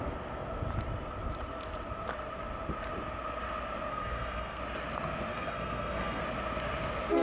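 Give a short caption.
Canadian Pacific diesel freight locomotive's air horn sounding for a grade crossing.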